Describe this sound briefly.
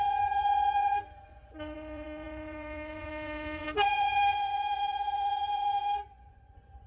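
Diesel train's two-tone air horn sounding a high note, a lower note.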